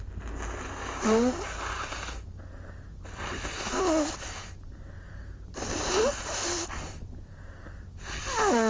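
A sick person letting out four forceful, noisy blasts of breath through the nose, each about a second or more long with a brief voiced note, separated by shorter, softer breaths.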